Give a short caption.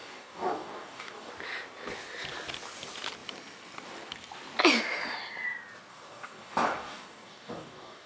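A dog sniffing and snuffling as it noses a rubber Kong treat toy around a hard floor, with scattered knocks and scuffs of the toy.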